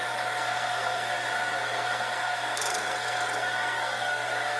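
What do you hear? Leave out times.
Wood lathe motor running steadily with a low hum.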